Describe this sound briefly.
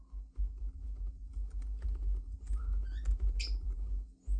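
Typing on a computer keyboard: a run of irregular keystroke clicks over a strong, deep low rumble, with a faint steady hum underneath.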